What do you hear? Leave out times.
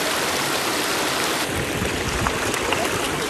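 Shallow rocky creek running over stones in a steady rush.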